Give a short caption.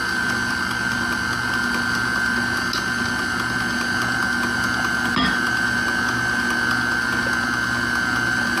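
KitchenAid Classic tilt-head stand mixer running steadily in a glass bowl, mixing dry ingredients into banana bread batter.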